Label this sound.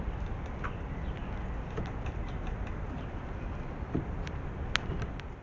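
songbird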